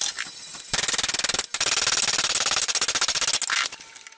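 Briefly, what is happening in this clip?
Metalwork on small sheet-steel tabs: the pieces clink as they are handled.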